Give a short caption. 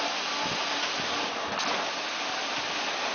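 Concrete delivery line clanking with the strokes of a stationary piston concrete pump pushing concrete up to the hydraulic placing boom.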